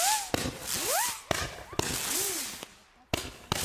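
Xplode Psycho Billy firework battery firing a string of shots: sharp bangs with hissing launches, several carrying a whistle that glides up and then down in pitch. There is a short lull near the three-second mark before the next bangs.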